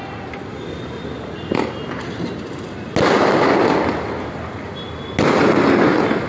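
Fireworks going off over the city: a small pop about one and a half seconds in, then two loud bangs about two seconds apart, each dying away over a second or so.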